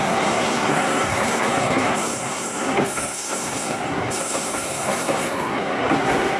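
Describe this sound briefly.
Container freight train's flatcars rolling past close by: a steady rumble and rattle of steel wheels over the rails, with high metallic wheel squeal at times.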